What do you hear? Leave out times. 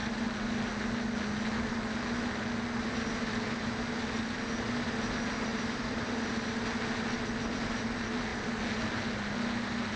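DJI F450 quadcopter's four electric motors and propellers humming steadily as heard from its on-board camera, over a rushing noise.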